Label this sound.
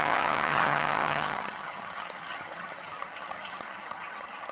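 applause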